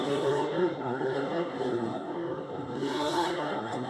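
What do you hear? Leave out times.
Madusa monster truck's engine revving up and down as the truck pulls into a wheelie in an indoor arena.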